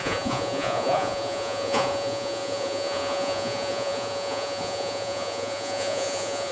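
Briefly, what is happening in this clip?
Vacuum cleaner running steadily with an even, high motor whine, and a few short knocks and clatters in between.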